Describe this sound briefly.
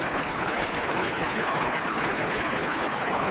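Audience applauding steadily for a classical guitarist.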